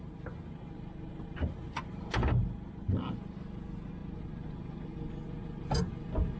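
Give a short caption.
Scattered knocks, clunks and clicks of fishing rods and gear being handled in an aluminium boat, over a steady low hum.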